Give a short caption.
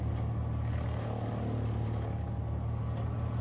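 Wood chipper's engine running steadily under load with a strong low hum, while evergreen branches are fed in and chipped with an irregular crackling.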